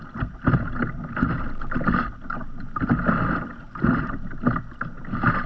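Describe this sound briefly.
Small sea ripples lapping and slapping against a kayak's hull close to the microphone: an irregular run of small splashes and knocks that swells and eases.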